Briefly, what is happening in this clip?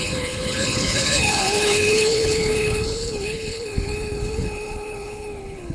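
Small two-stroke engine of a radio-controlled off-road car running hard, a high-pitched buzzing whine over a rough low rush of noise.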